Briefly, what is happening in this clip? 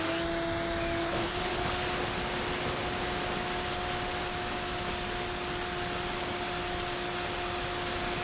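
Stock electric motor and propeller of a Bixler 2 RC glider, heard through an onboard camera as a steady whine over rushing air.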